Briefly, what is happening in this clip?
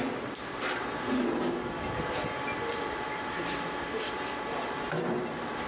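Hand tools working on a CNC lathe's tool turret: a few sharp metallic clicks and clinks of an Allen key and tooling against the turret, over a steady machine hum.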